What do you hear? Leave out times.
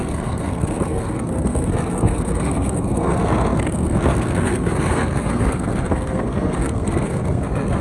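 Wind rushing and buffeting over a phone's microphone while riding a motorbike, with road noise underneath.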